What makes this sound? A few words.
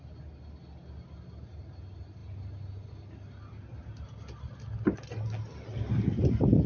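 car door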